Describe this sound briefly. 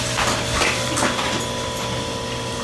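A large husky-type dog eating small scattered bits of food off a hardwood floor.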